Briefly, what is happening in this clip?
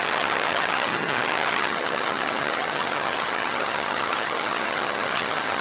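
Heavy rain falling steadily, a continuous even hiss of downpour that is noisy enough to fill the room.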